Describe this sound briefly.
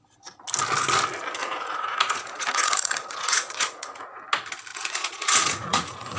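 Glass marbles rolling and clattering down a wooden marble run, with dense rattling and clicking that comes in four long runs separated by short pauses.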